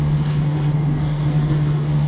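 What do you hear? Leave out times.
Steady low hum of room equipment.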